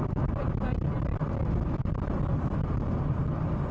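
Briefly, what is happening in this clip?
Steady road and engine noise inside a Chevrolet Astra's cabin cruising at highway speed, about 95–99 km/h, heavy in the low end.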